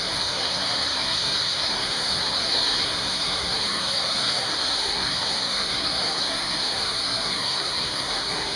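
Mountain stream rushing over small rocky cascades: a steady, even rush of water.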